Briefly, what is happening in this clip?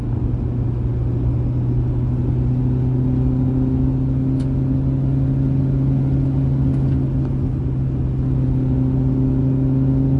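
Honda Prelude's swapped G23 four-cylinder engine heard from inside the cabin, pulling up through the gears.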